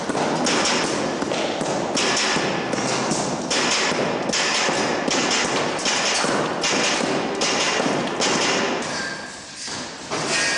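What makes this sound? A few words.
hammering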